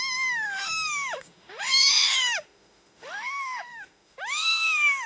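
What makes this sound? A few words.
kitten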